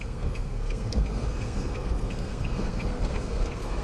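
Steady low rumble of a vehicle cabin, with a light, even ticking about four times a second and a single sharp click near the end.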